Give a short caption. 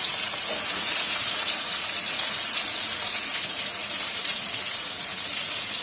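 Chopped onions sizzling in hot mustard oil in a metal wok.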